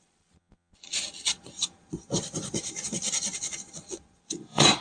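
Steel wool rubbing loosened rust off a rusty steel T-bevel blade in quick, light strokes, starting after a second of quiet. Near the end there is one sharp knock, the loudest sound.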